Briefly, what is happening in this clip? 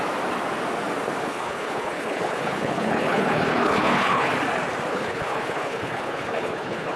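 Street traffic over a steady rushing background.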